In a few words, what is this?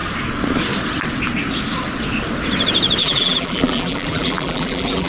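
outdoor ambience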